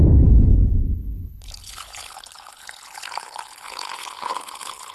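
Beer poured from a can into a glass, foaming and fizzing with a steady hiss. It opens with a loud low rumble that dies away over about two seconds before the fizzing hiss takes over.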